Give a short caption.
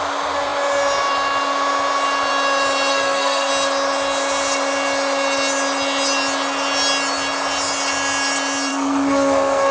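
Ryobi 2 HP variable-speed plunge router running with a steady whine as it routes a fin-box slot into a surfboard through an aluminium jig.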